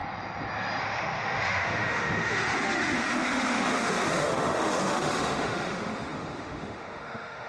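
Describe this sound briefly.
Twin-engine jet airliner passing low overhead on final approach with its landing gear down.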